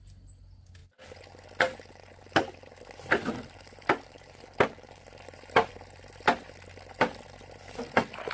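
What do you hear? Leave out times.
Water splashing in two long spells.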